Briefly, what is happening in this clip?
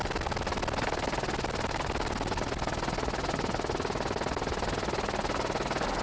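Steady helicopter noise: a constant rotor and engine drone with a rush of air, heard from inside the camera helicopter.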